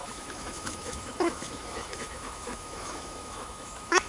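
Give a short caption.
About four short, sharp squeaky sounds.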